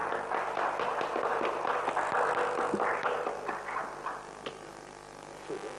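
Audience applauding: a loose scatter of individual hand claps that thins out and dies away about four and a half seconds in.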